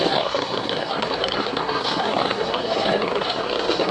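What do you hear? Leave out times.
Battery-powered Plarail toy train running along blue plastic track, heard from on board: a steady motor and gear whir with frequent irregular clicks and rattles from the wheels and track.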